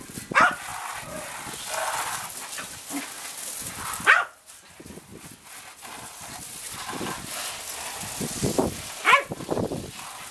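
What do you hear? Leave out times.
A Welsh corgi barks and yips as it chases a garden-hose spray.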